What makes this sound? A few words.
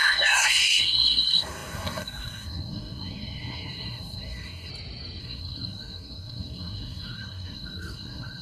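rooster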